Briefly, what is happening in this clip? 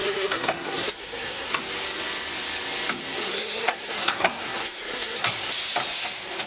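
Marden Edwards stretch banding machine dry cycling: its mechanisms clack and knock again and again over a bed of air hiss, and a humming tone starts and stops several times.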